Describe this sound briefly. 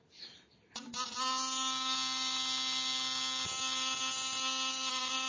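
Homemade battery-powered high-voltage inverter with a hand-wound step-up transformer, buzzing loudly while its output arcs at a spark gap, with a high sizzle over the buzz.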